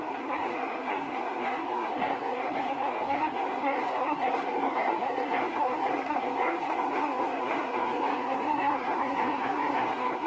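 Model train running past on its layout track: a steady mechanical whir from the motor and wheels, with a faint fine clicking over the rails.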